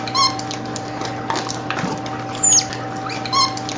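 Pet capuchin monkeys giving high-pitched squeaks. There is a quick warbling trill near the start and again near the end, and a single falling squeak a little past halfway, the loudest sound of the moment. A plastic bag rustles faintly underneath.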